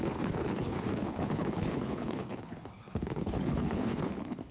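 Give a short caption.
Fireworks barrage.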